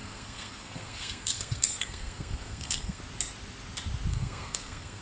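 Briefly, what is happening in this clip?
Light, irregular metallic clicks and ticks of a hex key turning a screw in a child-seat clamp on a bike frame, with soft knocks from handling the parts.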